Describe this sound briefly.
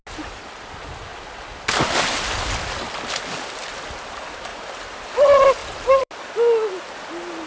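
Steady rush of stream water.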